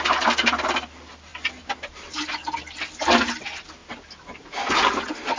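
Rinse water sloshing and splashing out of a PC watercooling radiator as it is shaken and tipped to drain. The water comes in uneven gushes: one that stops about half a second in, then two more later, with quiet gaps between.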